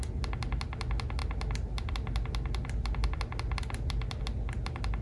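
iPhone 15 Pro volume buttons pressed through the leather-covered buttons of an Andar Aspen leather case, giving soft, rapid clicks in runs of one to two seconds with short pauses between.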